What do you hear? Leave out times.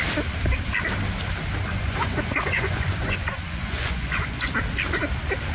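Animal calls: many short calls repeating throughout, over a low steady rumble.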